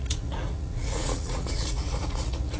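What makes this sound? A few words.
chopsticks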